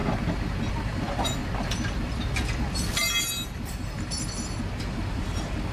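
Steady low rumble of vehicles at the roadside, with a few light clicks and one brief, loud, high-pitched screech about three seconds in.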